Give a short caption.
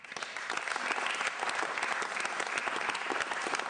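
Theatre audience applauding.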